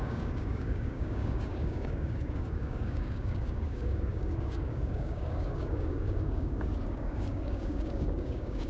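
Wind buffeting the microphone outdoors: a steady low rumbling noise.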